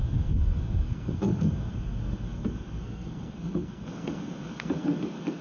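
Sharp clicks and clinks of a screwdriver and loose mounting hardware as the aluminum-bar canoe yoke is unbolted from the gunwales and lifted out, two close together early and a scattered run near the end. A low background rumble fades out about three and a half seconds in.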